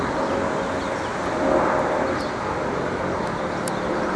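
Boeing 787 airliner's jet engines on approach: a steady rumbling noise with a faint hum of tones in it.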